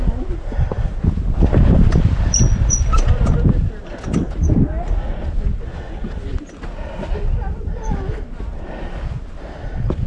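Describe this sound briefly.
Hiker's footsteps on bare sandstone, with indistinct voices of other hikers in the background.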